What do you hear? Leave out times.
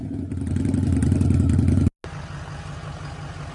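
A motorcycle engine revving hard in a burnout, its pitch rising and falling over and over before it drops away. After a cut, a pickup truck engine runs low with scattered cracks and clatter.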